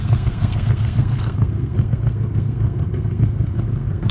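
Small boat engine idling with a steady low drone, and a sharp click near the end.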